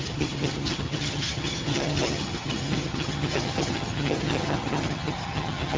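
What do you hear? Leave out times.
JR Shikoku diesel limited-express train passing close by, its engine running under a steady rumble as the wheels clack over the rail joints.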